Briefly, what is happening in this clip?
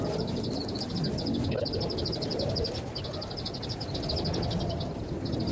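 Sugar palm (ijuk) fibre being gathered and pressed together by hand.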